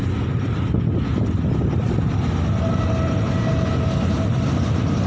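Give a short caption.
Long freight train's covered wagons rolling past, a steady rumble of steel wheels on the rails with a faint steady high tone running through it.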